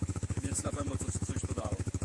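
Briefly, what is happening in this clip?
Fourcraft 250 ATV engine idling steadily through its muffler with the restrictor screen removed, a fast even exhaust pulse.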